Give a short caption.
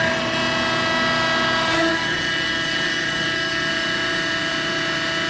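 A 15 hp Cincinnati 135-ton CNC hydraulic press brake running, its hydraulic pump giving a steady, many-toned hum.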